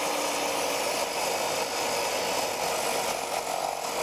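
A TNT TC-1040L 10-inch miter saw, its blade tilted to a 45° bevel, runs steadily at full speed and cuts through a block of wood.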